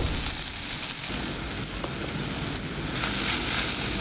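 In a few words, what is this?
frying pan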